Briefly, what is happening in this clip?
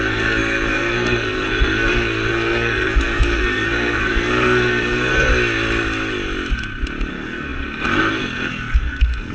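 Pit bike with a 140 cc YX single-cylinder four-stroke engine, running and revving up and down while riding over rough, rocky ground, with many short knocks and clatter from the bike and stones.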